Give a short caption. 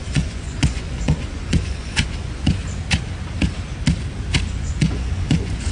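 Wooden pestle pounding in a terracotta mortar, grinding chili and herbs into a spice paste.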